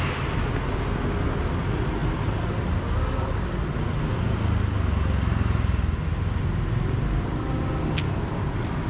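City street traffic: a steady low engine rumble that swells as a vehicle passes close by about four and a half seconds in, with a brief sharp click near the end.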